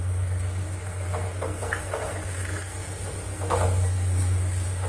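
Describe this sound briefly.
Spiced onion-tomato masala sizzling in a steel frying pan while a wooden spoon stirs and mashes it, with a few sharper knocks of the spoon against the pan. A steady low hum runs underneath.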